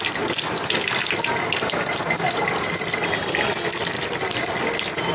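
Water running from a tap and splashing over a parakeet and the hands bathing it, with many small drips and splashes.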